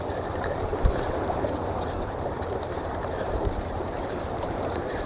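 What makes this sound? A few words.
wind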